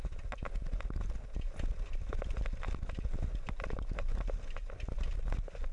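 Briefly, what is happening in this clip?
Bicycle with a wire front basket rattling down a rough, cracked concrete path: a fast, irregular run of knocks and clatters over a steady low rumble.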